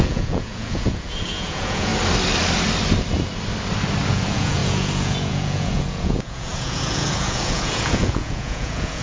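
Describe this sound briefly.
Street traffic heard from an open cycle rickshaw: motor scooter and car engines running close by, with wind on the microphone.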